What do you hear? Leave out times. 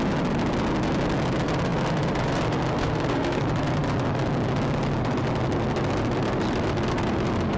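Rocket engines at liftoff in a launch recording: a loud, steady, dense noise with a low rumble.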